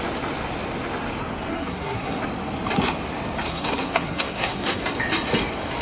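Engine of a rail-mounted tie-handling machine running steadily. From about two and a half seconds in, a quick run of metallic clanks and rattles from the machine and its small tie-loaded rail cart.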